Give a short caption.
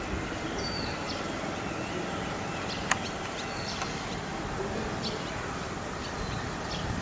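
Outdoor background noise with scattered short, high bird chirps and a couple of sharp clicks.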